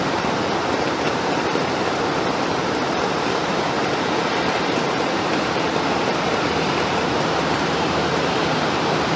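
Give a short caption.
Steady rain falling, an even unbroken hiss with no single drops standing out.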